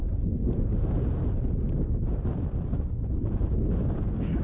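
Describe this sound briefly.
Wind rushing over a helmet-mounted action camera's microphone, along with skis running on snow, during a steady downhill ski run.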